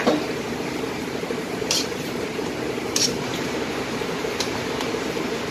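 Spoon stirring thick tomato spaghetti sauce in a stainless steel frying pan: wet squelching, with a few sharp clicks of the spoon against the pan, over a steady low hiss.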